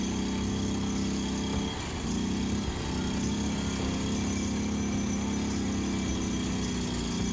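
Riding mower engine, modified for off-road mud riding, running hard at high revs. The pitch holds steady, with a brief dip and recovery about one and a half seconds in and again near the end.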